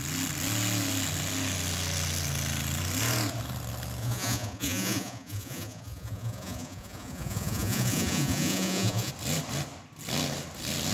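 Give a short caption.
Monster truck engine revving hard, its pitch repeatedly climbing and falling as the truck accelerates, with several abrupt cuts in the sound.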